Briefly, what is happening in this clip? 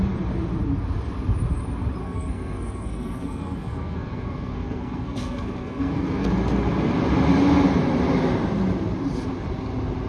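Lodal EVO garbage truck's diesel engine revving up and falling back several times as the truck drives up and slows.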